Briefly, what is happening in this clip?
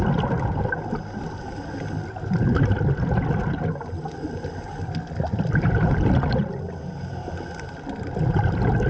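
A scuba diver breathing underwater through a regulator.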